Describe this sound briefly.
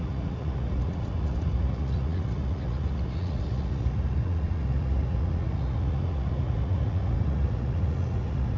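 Steady low rumble of a moving motor vehicle.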